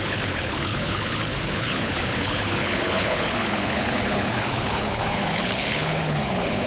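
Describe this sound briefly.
Off-road 4x4 vehicle engine revving hard, its pitch rising and falling again and again, over a dense steady hiss.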